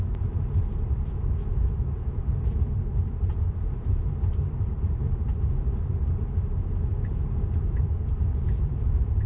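Steady low rumble of tyre and road noise inside the cabin of a 2018 Tesla Model 3 cruising at speed.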